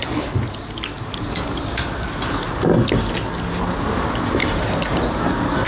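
Close-up eating sounds: chewing and wet mouth noises, with small clicks and squishes as fingers mix rice and curry on metal plates. The loudest mouth sound comes about three seconds in.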